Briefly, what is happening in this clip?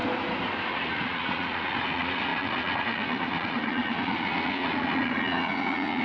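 Express train behind a WAP-7 electric locomotive passing close at speed: a loud, steady rush of wheels clattering over the rail joints as the coaches go by, swelling and easing as they pass.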